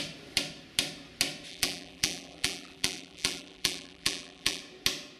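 A hammer driving nails through a metal fitting into a wooden beam: a steady run of sharp strikes, about two and a half a second, each ringing briefly.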